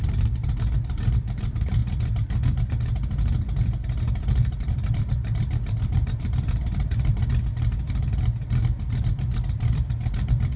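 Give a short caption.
1969 Ford Mustang Mach 1's 351 Windsor V8, stroked to 408 cubic inches, idling steadily through a 3-inch stainless-steel Magnaflow exhaust, heard at the twin tailpipes. The note stays low and even, with no revving.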